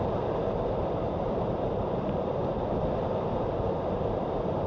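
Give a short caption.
Waterfall: a steady, low rush of falling water that keeps an even level throughout.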